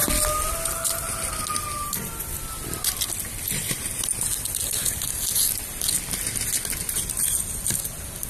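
Small open wood fire crackling, with irregular sharp snaps and pops. A long steady tone sounds over it for about the first three seconds.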